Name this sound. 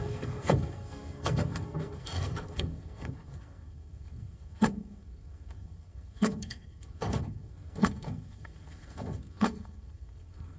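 bluetooth speaker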